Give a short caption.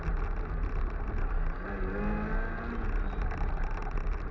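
Mk2 Ford Escort rally car's engine heard from inside the cabin, revving hard and rising in pitch through the gears.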